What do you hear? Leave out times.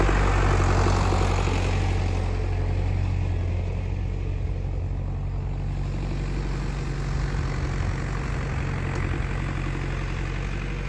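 IHC 844 AS tractor's four-cylinder diesel engine running steadily while it pulls a meadow roller.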